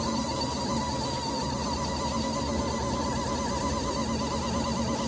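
Mini portable washing machine running: its small motor hums steadily with a regular wobble in pitch as it turns the wash load in water.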